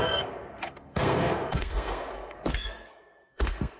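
A shot-timer beep, then gunfire: four loud shots spread over about two and a half seconds, each with an echoing tail. A thin ringing tone follows the third shot.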